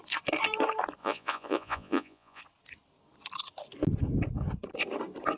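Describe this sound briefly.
Close-miked biting and chewing of a craquelin-topped cream puff: crisp crunches of the crumbly topping mixed with soft, wet chewing of the cream-filled choux pastry, in irregular bursts with several heavier bites.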